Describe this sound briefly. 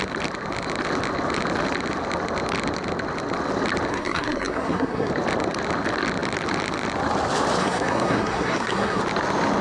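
Riding a bicycle on a rain-wet road, heard through a bike-mounted camera: steady wind on the microphone and tyres hissing on the wet pavement, with scattered sharp ticks throughout.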